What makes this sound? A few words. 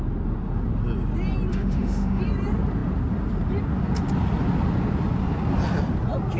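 car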